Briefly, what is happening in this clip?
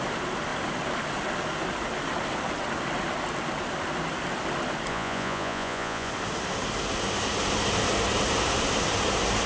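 Small waterfall with a drop of about one metre, pouring into a rocky pool.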